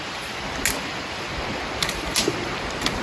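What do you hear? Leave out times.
Scattered sharp clicks and snaps, about six in all, from dry wood and a folding camp chair's metal frame being handled.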